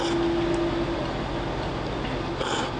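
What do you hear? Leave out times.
Slurping and sipping udon broth from a bowl held to the lips.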